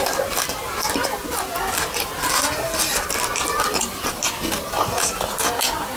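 A person chewing and lip-smacking while eating fried fish and rice by hand: a string of irregular wet mouth clicks and smacks.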